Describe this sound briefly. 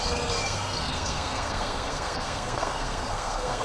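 Dawn chorus of many songbirds chirping and trilling over the steady low rumble of distant road traffic.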